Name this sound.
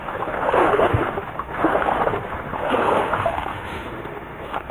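water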